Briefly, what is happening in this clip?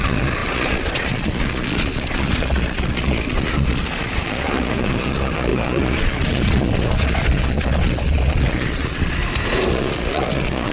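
Wind buffeting the microphone of a handlebar-mounted action camera on a downhill mountain bike descending a dirt trail at speed. Under it, the knobby tyres rumble over dirt and leaves, and the bike clatters with many small knocks over the bumps.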